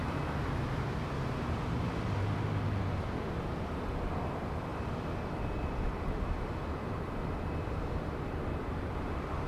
Puckey Ave, North Wollongong NSW, Australia - Monday Mornings at UOW Innovation
Recording at the corner of Building 232 at the UOW innovation campus during a morning class.